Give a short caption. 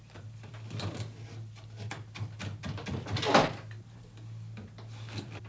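Irregular wooden knocks and clatter from work at an upright tapestry loom: a few louder knocks spread through, with many small clicks between, over a steady low hum.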